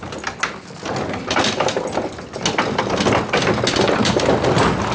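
Irregular clatter and knocks of ox hooves, footsteps and a wooden cart on a cobblestone street. The knocks get busier and louder from about one and a half seconds in.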